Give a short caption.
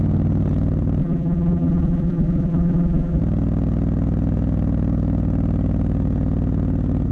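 Triumph Scrambler 1200 XC's 1200 cc parallel-twin engine running under way.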